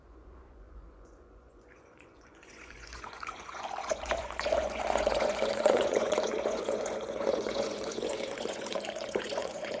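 Water poured from a glass jug into the bowl of a baptismal font, a steady splashing stream that starts about two and a half seconds in and grows louder.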